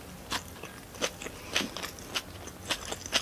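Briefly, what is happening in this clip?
Close-miked chewing and biting of Vietnamese fresh spring rolls, rice paper wrapped around turkey ham and lettuce.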